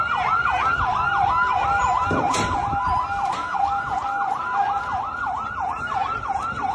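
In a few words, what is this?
siren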